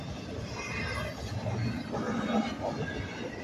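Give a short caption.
Double-stack intermodal container cars of a freight train rolling past at speed: a continuous rumble of steel wheels on rail.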